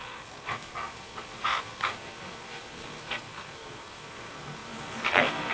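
Small dogs barking: short, scattered barks, with a cluster of louder ones about five seconds in.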